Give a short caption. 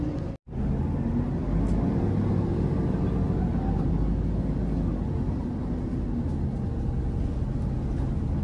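Engine and road noise heard inside the cabin of a moving city route bus, the engine note rising and falling several times as the bus speeds up and slows.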